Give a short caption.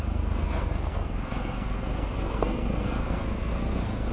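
Sinnis Terrain 125's single-cylinder four-stroke engine running steadily as the motorcycle is ridden off road.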